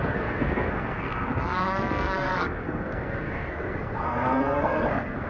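Two cow moos, about two and a half seconds apart, the second lower-pitched, over a steady rushing noise.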